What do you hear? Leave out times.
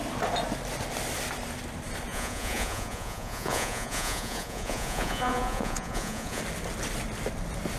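Plastic rubbish bags and loose refuse rustling and crinkling as they are shifted by hand inside a full dumpster, with scattered sharp knocks and clicks from items being moved.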